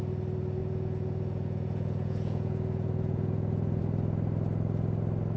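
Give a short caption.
Indian Challenger's PowerPlus V-twin through a Dr Jekill & Mr. Hyde aftermarket exhaust, heard from the rider's seat while cruising at steady speed.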